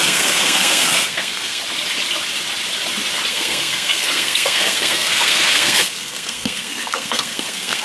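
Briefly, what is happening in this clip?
Meat sizzling and bubbling in a sauce in a wok over a wood fire: a steady frying hiss whose level jumps up or down abruptly a few times.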